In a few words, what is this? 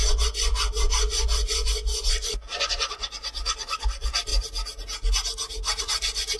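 file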